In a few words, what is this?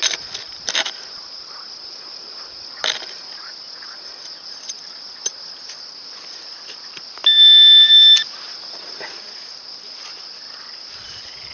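pinpointer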